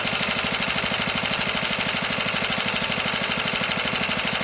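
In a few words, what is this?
lawn mower engine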